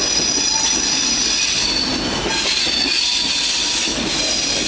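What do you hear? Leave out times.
TGV high-speed train running slowly over the station approach tracks.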